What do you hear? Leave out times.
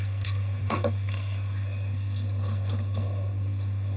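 A quick run of about six small clicks and knocks.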